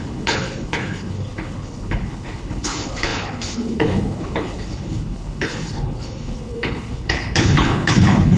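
Chalk writing on a blackboard: a string of short scratches and taps as letters are written out, growing louder and quicker near the end.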